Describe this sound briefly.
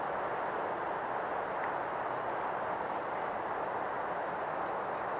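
Steady outdoor background noise: an even hiss with no distinct events.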